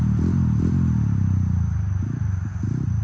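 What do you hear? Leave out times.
Small single-cylinder engine of a 125 cc Chinese pit bike running, its pitch rising and falling as it is blipped and ridden.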